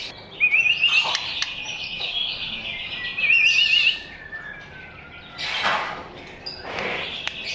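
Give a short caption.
Young white-rumped shama (murai batu) singing: three long, rapid trills of repeated notes, broken by shorter whistled phrases and a few sharp clicks.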